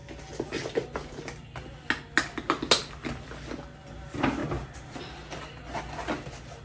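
Hands handling a quilted leather shoulder bag and its strap: scattered light clicks and knocks with some rustling, over a faint steady low hum.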